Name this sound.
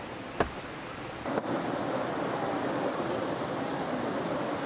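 hammer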